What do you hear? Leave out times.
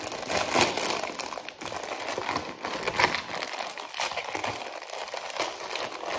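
Plastic packaging crinkling and rustling steadily in the hands as a small wrapped item is turned over and opened, with a few sharper crackles.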